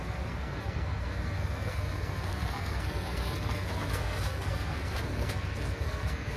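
Steady low rumble of boat engines running.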